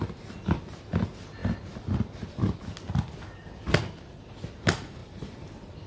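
Scissors working at the packing tape on a cardboard box: a run of about seven dull knocks on the box, roughly two a second, then two sharp clicks about a second apart.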